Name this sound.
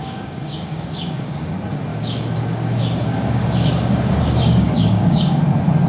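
animal call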